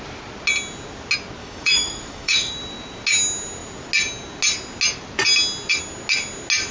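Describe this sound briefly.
Metallic taps and clinks from a KitchenAid stand mixer's metal flat beater and stainless steel bowl handled by hand. A rapid flurry of clicks comes first.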